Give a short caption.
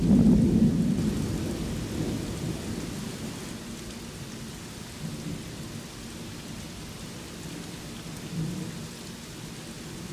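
Steady rain falling.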